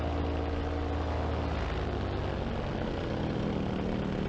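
Paramotor engine and propeller running steadily in flight, loud, over a rushing noise; the engine note shifts about two seconds in.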